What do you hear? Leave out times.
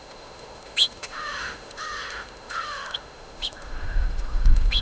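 Wild birds calling outdoors.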